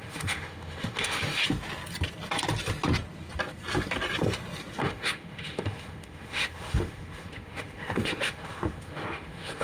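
Kittens' paws and claws scrabbling and tapping on a cardboard box floor as they wrestle: irregular scratches and light thumps, busiest in the first half.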